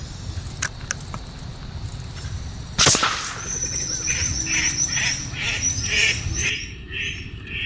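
A single sharp airgun shot about three seconds in, followed by a bird calling over and over, about two calls a second.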